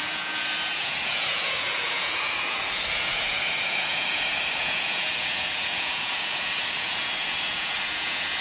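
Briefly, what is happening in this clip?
Corded angle grinder with a thin cutoff wheel cutting through a metal plate: a steady high whine with a gritty cutting noise.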